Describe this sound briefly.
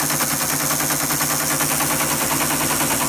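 ASR-33 Teletype's paper tape reader clattering rapidly and steadily as it reads a punched tape, over the steady hum of the Teletype's motor.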